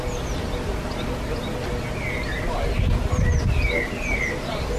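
Garden birds singing: short high chirps and trills over a faint steady hum. About three seconds in, a brief low rumbling bump is the loudest sound.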